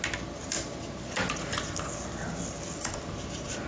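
A few faint, sharp clicks and ticks from hands handling a thin metal die on cardstock while peeling post-it tape off it. There are four separate clicks, and the loudest comes about one and a half seconds in.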